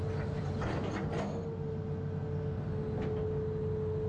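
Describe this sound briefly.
Amphibious excavator's diesel engine running steadily, with a hydraulic whine that comes and goes. Several stretches of metallic clanking and rattling come from the pontoon tracks and arm as the machine moves and works.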